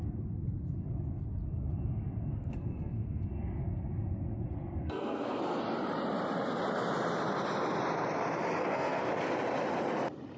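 Aircraft noise. A low rumble gives way, about five seconds in, to a louder rushing noise that swells steadily with a faint falling whine on top, then cuts off abruptly a second or two before the end.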